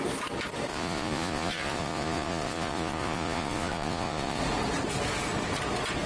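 Roadside frying din: prawns sizzling on a large flat griddle, with scattered clinks and scrapes of a steel bowl and spatula on metal as they are scooped up and tipped into a steel bowl. A low steady hum comes in near the end.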